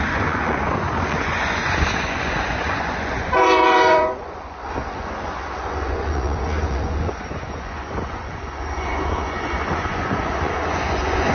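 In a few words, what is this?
freight train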